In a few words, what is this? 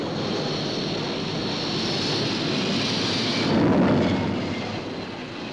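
roar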